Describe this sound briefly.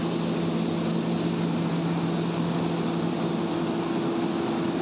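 Wheat destoner machine running: a steady motor hum with a constant low tone, over the even rush of wheat grain pouring from its outlet.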